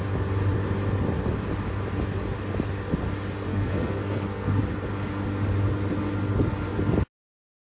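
Motorboat engine running at a steady pace across a lake, with wind buffeting the microphone; the sound cuts off suddenly about seven seconds in.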